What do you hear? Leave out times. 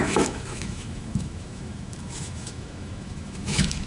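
Kitchen knife cutting a shallot on a wooden cutting board: crisp cuts through the layers and taps of the blade on the board.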